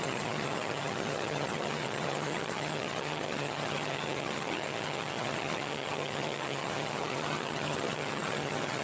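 Shallow stream rushing steadily over rocks.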